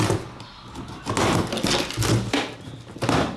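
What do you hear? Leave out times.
A large cardboard shipping box being unpacked by hand: plastic strapping bands pulled off and the cardboard rustling, scraping and knocking in irregular bursts.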